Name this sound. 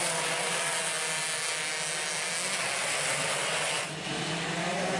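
motorcycles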